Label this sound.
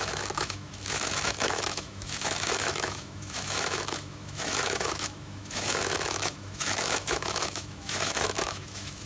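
sponge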